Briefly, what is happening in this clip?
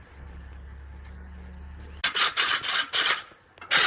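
Rapid, rhythmic rasping strokes of a hand tool worked back and forth on wood.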